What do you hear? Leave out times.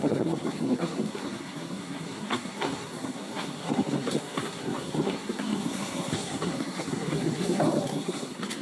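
Narrow-gauge heritage railway carriage running along the track, heard from its window: a steady rumble with repeated clicks as the wheels pass over the rail joints.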